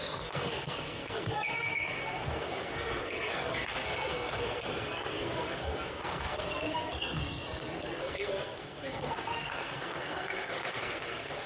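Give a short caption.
Badminton rally in a large, echoing sports hall: sharp racket hits on the shuttlecock and short squeaks of court shoes on the floor, with voices.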